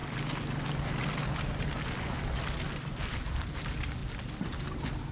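Off-road 4x4 driving over rough ground: a steady engine drone under load, with constant rumbling and frequent crackles and knocks from the tyres and body on uneven terrain.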